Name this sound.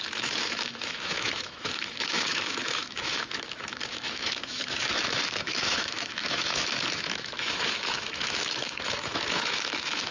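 paper bag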